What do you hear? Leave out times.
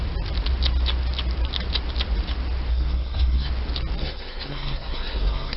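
European hedgehog eating, a fast irregular run of small wet clicks from its chewing and smacking, over a steady low hum.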